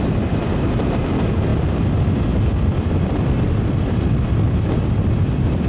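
Steady wind rush on the microphone of a moving motorbike, mixed with its engine and road noise.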